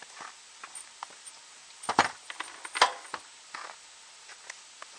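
Clunks and scrapes of a homemade sheet-metal snow blade being handled and set down on a stack of bricks, with two loud knocks about two and three seconds in.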